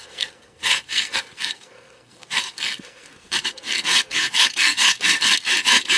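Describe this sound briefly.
Coghlan's bow saw crosscutting a log: fast, rhythmic back-and-forth rasping strokes of the blade through the wood, with a few short pauses between runs.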